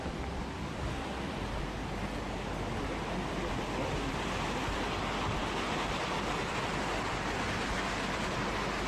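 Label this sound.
stream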